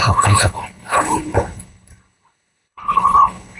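A man's voice in three short bursts, over a steady low hum.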